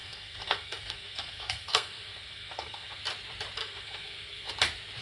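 Small, irregular clicks from an HO-scale model flat wagon being handled on the track at its coupling, with two sharper clicks about two seconds in and near the end, over near-silent room tone.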